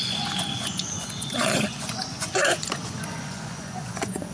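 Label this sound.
macaque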